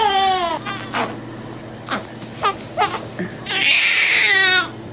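A baby's short squeal falling in pitch at the start, then a newborn baby crying: one loud wail about a second long near the end.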